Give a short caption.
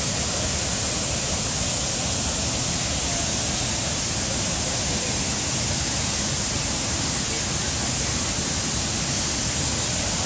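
Steady rushing of a wide waterfall in heavy flow, a constant even noise that does not change.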